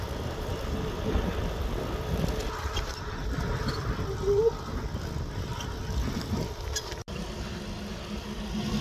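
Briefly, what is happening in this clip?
Wind and road noise from travelling along a highway, dense and low-pitched.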